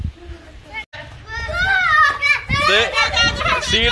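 Children's voices: after a brief break in the sound about a second in, a child calls out in high, excited tones that rise and fall, growing louder toward the end.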